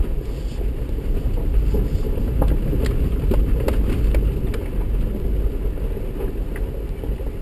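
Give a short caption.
A 4x4 crawling slowly over a rough, rocky dirt trail, heard from the vehicle: a steady low rumble of engine and tyres.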